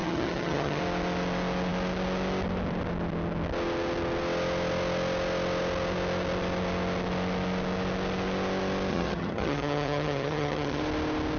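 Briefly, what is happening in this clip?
Spec Racer Ford's four-cylinder engine at racing speed, loud and close from an open cockpit.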